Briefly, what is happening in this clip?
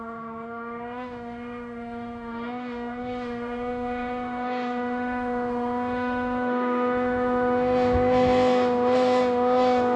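Ski-Doo 600 RS race snowmobile's two-stroke engine held at a steady high pitch while the sled skips across open water.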